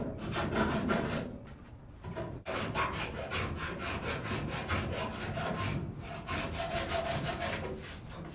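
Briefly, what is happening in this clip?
A gas torch hisses steadily as it heats lead body solder on the roof seam of a 1932 Ford coupe.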